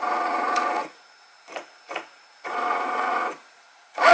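Cricut Maker cutting machine's motors whirring in three short runs, the last one briefest and loudest, with a couple of faint clicks between, as it moves its carriage to scan the corner marks of a sticker sheet before cutting.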